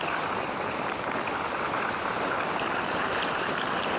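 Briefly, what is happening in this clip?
Steady rushing wind and road noise of a vehicle on the move.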